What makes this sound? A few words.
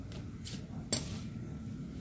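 rooster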